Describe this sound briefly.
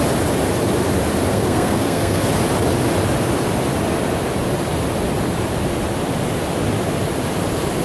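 Ocean surf: a steady rush of waves washing on a shore, swelling and easing slightly.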